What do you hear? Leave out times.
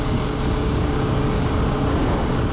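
Bajaj Pulsar RS200 motorcycle cruising steadily, its single-cylinder engine running under loud, steady wind rush on the camera's microphone.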